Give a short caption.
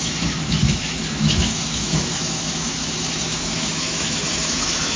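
Kitchen tap running steadily into the sink as a baby bottle is rinsed.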